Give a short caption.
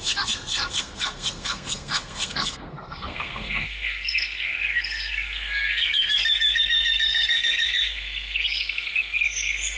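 Birds chirping.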